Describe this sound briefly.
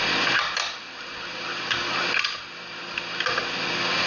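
Hand screwdriver tightening the screws of a Homelite XP 1020 chainsaw's plastic recoil-starter cover.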